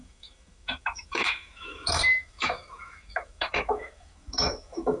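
Light, irregular clicks and taps, about a dozen, from hands handling the ignition coil, its wires and a card spacer against the plastic housing of a Stihl 017 chainsaw.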